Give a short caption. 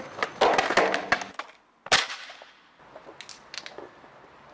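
Skateboard wheels rolling over hard ground, broken by several sharp clacks of the board popping and landing.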